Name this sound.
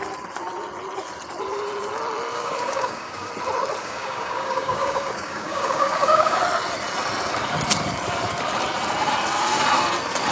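electric dirt bike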